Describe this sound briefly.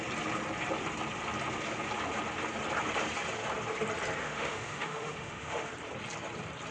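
Water running from a bucket into a plastic tub, a steady splashing stream as the tub fills.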